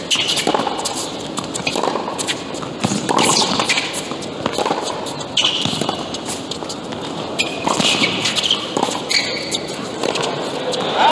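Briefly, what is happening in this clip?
Long tennis rally on a hard court: a steady run of sharp racquet strikes on the ball and ball bounces, with short high squeaks from players' shoes in between.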